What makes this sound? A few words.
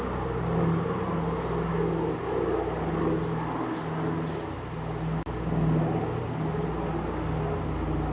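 aircraft engine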